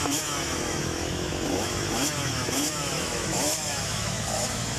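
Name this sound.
dirt bike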